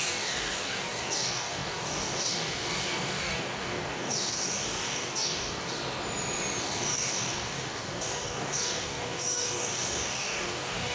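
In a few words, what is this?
flashing tape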